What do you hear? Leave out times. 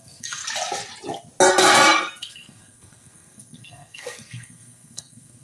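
Water poured in short splashes from a steel vessel into a steel pan of pea curry, with steel clinks against the pan.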